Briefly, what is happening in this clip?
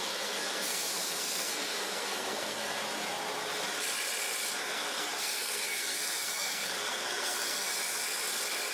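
Power sanding of wood: a bench sander runs steadily as the CNC-cut pieces are held against it to grind off their leftover tabs.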